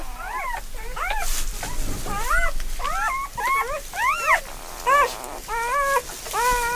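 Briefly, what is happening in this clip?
Newborn Great Pyrenees puppies whimpering: a long run of short, high, squeaky cries, each rising and falling in pitch, coming one after another.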